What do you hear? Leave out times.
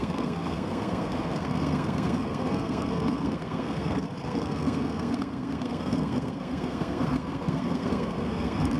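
Steady rush of wind buffeting a bicycle-mounted camera's microphone as a road bike descends at speed.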